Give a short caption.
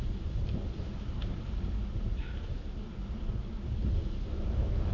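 Wind buffeting the microphone: a loud, irregular low rumble.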